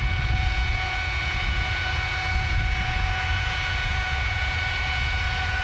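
GE90-115B high-bypass turbofan running steadily at maximum thrust (about 121,600 lb) on an engine test stand: an unchanging jet roar with a deep rumble and a steady whine of several tones.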